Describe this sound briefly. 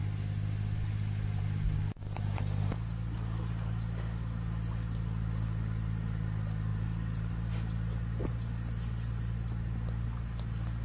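Outdoor insect and bird ambience.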